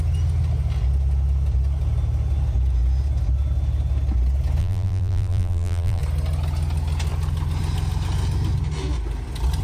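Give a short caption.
Rock-crawler buggy's engine running at low revs as the buggy crawls over boulders, holding fairly steady with small rises and dips.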